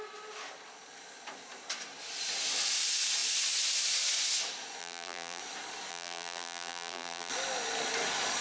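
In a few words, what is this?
steam locomotive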